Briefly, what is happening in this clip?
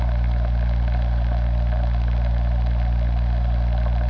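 A steady low mechanical hum, like a small motor or pump running, with a faint buzz and no change in pitch or loudness throughout.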